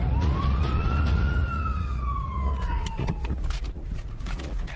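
Police siren wailing: one long rise and fall that cuts off about three and a half seconds in. Under it runs the steady rumble of a moving car, and near the end come a few sharp knocks.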